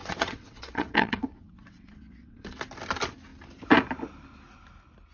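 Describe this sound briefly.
Deck of oracle cards being shuffled by hand: about six short bursts of cards rustling and slapping against one another, with brief pauses between them.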